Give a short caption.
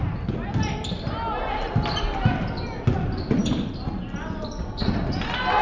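A basketball bouncing on a hardwood gym floor amid short high shoe squeaks and indistinct voices, all echoing in a large gym.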